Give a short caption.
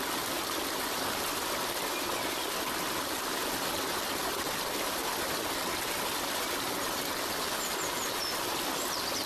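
Steady rushing of running stream water, with a few brief high chirps over it.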